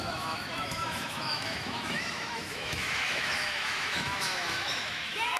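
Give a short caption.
A basketball bouncing on a hardwood gym floor during play, with sneakers squeaking on the court and players' and spectators' voices in the background.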